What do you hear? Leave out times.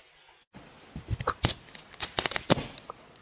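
A cat's claws scratching and snagging in the fabric of a sofa: a run of sharp, crackling scratches.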